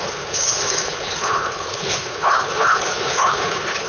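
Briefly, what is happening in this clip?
Crows cawing.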